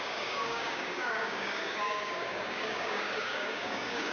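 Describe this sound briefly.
Radio-controlled cars running on an indoor track, with many people talking in a large hall.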